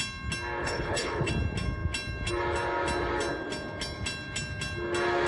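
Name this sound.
train horn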